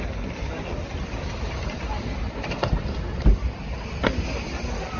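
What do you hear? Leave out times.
Wind noise buffeting a phone microphone outdoors, a steady low rumble with a few short low thumps, under faint distant voices.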